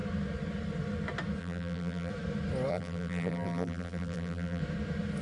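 Laminar flow cabinet blower running steadily, a constant low rush of air through the filter. A couple of light clicks occur, one about a third of the way in and one near the end.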